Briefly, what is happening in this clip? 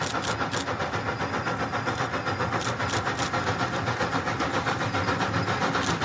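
Steam locomotive No. 90, an ex-Great Western 2-10-0, working hard on its approach, its exhaust beats growing steadily louder. A few short bursts of sharp clicks sound over it in the first two-thirds.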